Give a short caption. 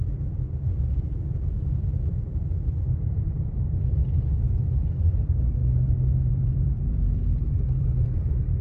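Car driving on a snow-covered road, heard from inside the cabin: a steady low rumble of engine and tyres.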